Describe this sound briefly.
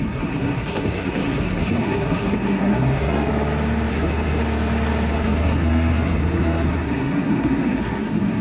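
1990 Johnson 4 hp two-stroke outboard motor running smoothly just after a cold start.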